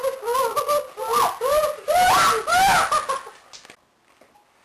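Kids shrieking and laughing in quick, rising-and-falling squeals, very loud. They stop abruptly a little under four seconds in.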